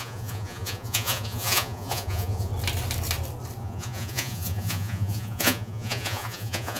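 Yellow padded mailer envelope being torn open and handled, its paper and plastic crinkling and rustling in short irregular bursts, over a low steady hum.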